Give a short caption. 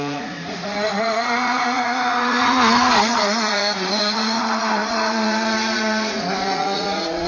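Go-kart engines revving up and down as the karts lap the circuit, the pitch repeatedly rising and falling.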